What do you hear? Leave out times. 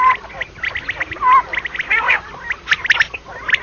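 Common quail calling: a dense, unbroken run of short calls, several birds' calls overlapping one another.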